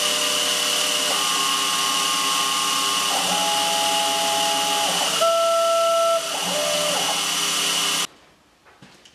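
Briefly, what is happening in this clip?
Milling machine running as an end mill cuts a pocket in a pine block: a steady whine with several tones that step up and down.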